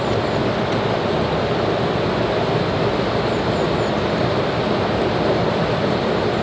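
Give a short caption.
Steady rushing of a waterfall.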